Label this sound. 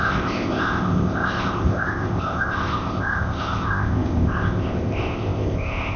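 otter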